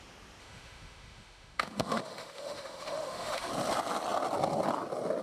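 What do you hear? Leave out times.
Skateboard wheels rolling on rough painted concrete in a skate bowl, a continuous rumble that swells and eases as the skater carves.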